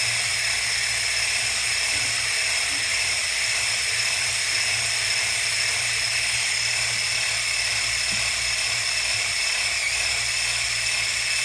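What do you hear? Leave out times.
Electric hand blender with a whisk attachment running steadily, its motor giving a constant high whine as it beats pancake batter in a glass bowl.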